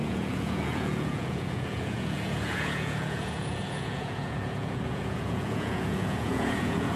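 Steady road traffic noise, with a low, even engine hum underneath.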